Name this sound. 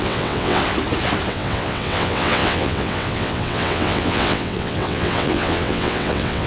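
rushing noise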